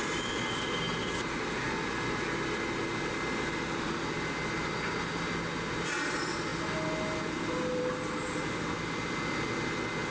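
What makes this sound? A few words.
subway train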